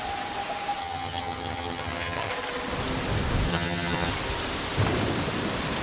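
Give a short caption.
Steady rain falling.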